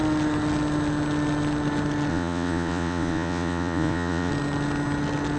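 Small electric motor and propeller of a foam RC plane running steadily under autopilot, heard through the onboard camera's microphone as a steady hum whose pitch sags slightly.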